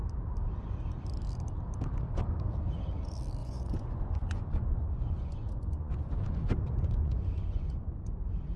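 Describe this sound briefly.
Spinning fishing reel being cranked to retrieve line against a big hooked fish, its gears and mechanism clicking in quick, irregular ticks over a steady low rumble.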